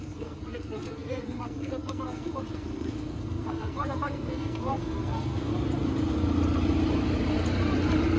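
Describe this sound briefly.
Road traffic.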